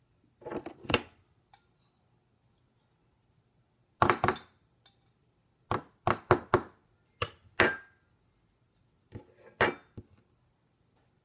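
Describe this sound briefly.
Metal garlic press and butter knife being handled: a series of short clicks, clinks and knocks, coming in clusters with brief gaps between them.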